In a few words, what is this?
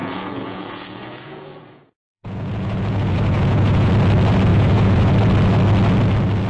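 race car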